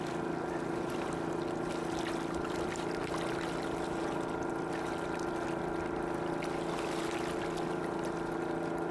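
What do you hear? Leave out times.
Steady drone of marine diesel engines working as a harbour tug pushes against a container ship's hull.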